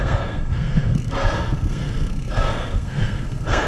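Mountain bike rolling over a dirt trail with steady wind and ground rumble, and the rider breathing hard in a regular rhythm, about one breath a second, from race effort.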